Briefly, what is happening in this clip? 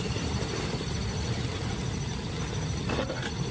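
A canister gas stove's burner running with a steady roar under a grill pan.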